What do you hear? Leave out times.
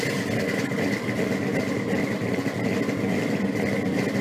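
A car engine catching suddenly and running loudly.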